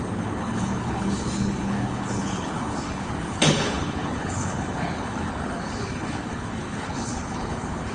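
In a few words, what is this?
knock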